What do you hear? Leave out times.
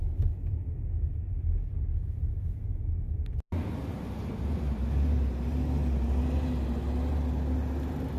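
Low rumble of road and traffic noise heard inside a Tesla electric car's cabin while driving in city traffic, in three stretches joined by abrupt cuts.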